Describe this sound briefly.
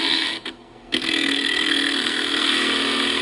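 A gouge cutting into a spinning ash blank on a wood lathe, hollowing out the inside of a small bowl.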